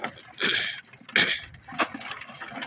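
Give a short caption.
Sea water splashing and running off as a wet collapsible net fish trap is lowered over the side of a small wooden outrigger boat and its rope is hauled in. Irregular splashes and dripping, busiest early on.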